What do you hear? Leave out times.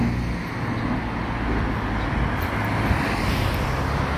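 Road traffic on a wide multi-lane road: engines and tyre noise of passing cars and trucks, swelling and fading as vehicles go by.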